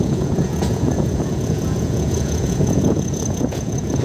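Metre-gauge passenger train running, heard from an open coach window: a steady rumble from the wheels and track, with irregular rattles and clacks from the coaches. A thin, high whine sits above it.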